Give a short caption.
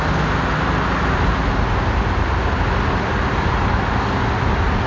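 Heavy diesel engine of a mobile crane running steadily as it hoists a stadium floodlight mast.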